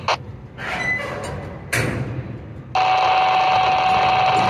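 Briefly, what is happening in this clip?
Railroad radio heard through a scanner.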